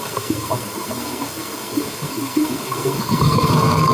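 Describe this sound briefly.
Scuba diver breathing through a regulator underwater.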